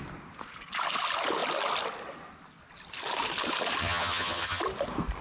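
A hooked smallmouth bass splashing and thrashing at the water's surface in two bursts as it is brought in, followed by a thump near the end.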